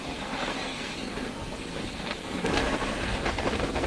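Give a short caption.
Mountain bike riding over a dirt and gravel trail: wind buffeting the microphone over the rumble and crunch of tyres on loose stones and the rattle of the bike.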